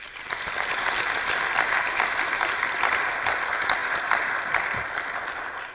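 Audience applauding, starting just after the start and fading out near the end.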